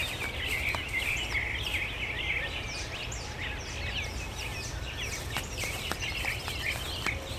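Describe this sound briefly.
Many birds chirping in a dense, continuous chorus of short high calls, over a faint low outdoor rumble with a few soft ticks.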